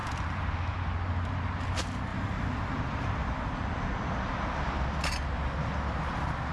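Steady rumble of road traffic circling the roundabout, with two brief crackles about two and five seconds in as ration-pack pouches are handled.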